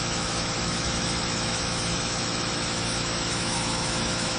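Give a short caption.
Fiber laser cutting machine at work on a metal sheet: a steady hum and hiss.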